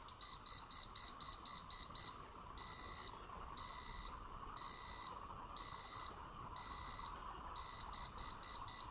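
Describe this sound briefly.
Kyocera Samurai Z2 film camera's self-timer beeping a countdown after two small clicks.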